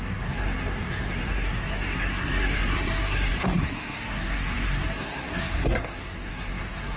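Duramax diesel pickup idling with a steady low hum, and two solid door slams, about two seconds apart, near the middle of the stretch.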